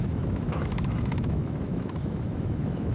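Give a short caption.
Wind buffeting the microphone: a loud, unsteady low rumble.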